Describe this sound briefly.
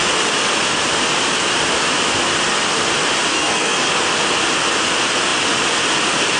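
A WashTec rollover car wash at work: a steady rush of water spray and spinning brushes as the gantry moves along the car, with a faint high tone that comes and goes.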